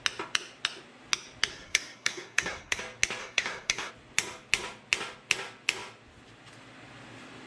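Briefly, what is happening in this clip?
Hand hammer tapping metal on metal at the pinion flange of a Ford 8.8 rear differential, tapping a part down.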